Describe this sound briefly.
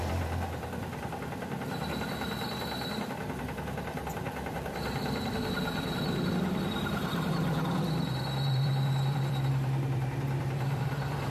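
Benchtop metal lathe running with a steady motor hum while its cutting tool turns down a motorcycle piston. A high thin whine from the cut comes and goes several times.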